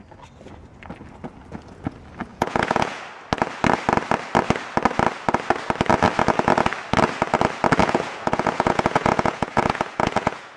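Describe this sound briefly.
A long string of firecrackers going off in a dense, continuous run of sharp cracks.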